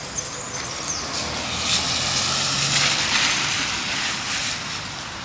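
A vehicle passing on a wet, flooded street: a low engine hum and a broad tyre hiss that swell about one and a half seconds in and fade again, over steady outdoor background noise.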